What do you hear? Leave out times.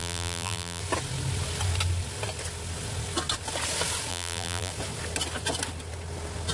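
Beef frying and sizzling in oil in an aluminium pot, stirred with a metal slotted spoon that scrapes and clicks against the pot again and again. A steady low hum runs underneath.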